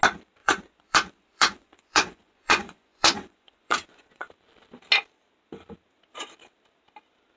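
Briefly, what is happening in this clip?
A fixed-blade knife striking a strip of wood.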